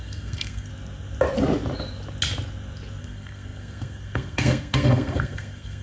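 A spoon stirring a plate of wet pounded noodle salad, with a few sharp clicks of the spoon against the plate, about one and two seconds in and twice near the end.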